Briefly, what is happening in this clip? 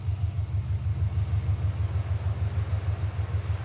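A few light knocks.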